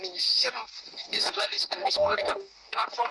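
A man speaking in French, with a steady high-pitched hiss running under the voice.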